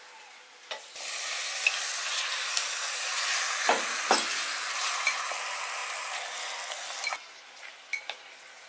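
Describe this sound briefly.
Hot oil sizzling in a pot as sliced shallots and chili are fried and stirred with chopsticks.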